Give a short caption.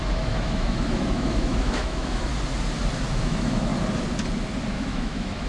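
Jet engines of an Airbus A320 airliner on the runway, a steady, distant rumble.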